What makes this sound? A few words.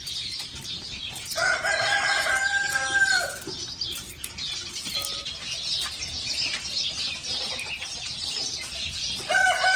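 rooster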